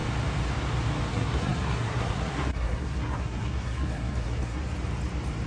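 Steady low rumble of outdoor background noise with no speech, fairly even in level throughout.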